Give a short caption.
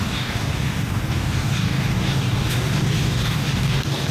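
Outdoor ambience: a steady low rumble.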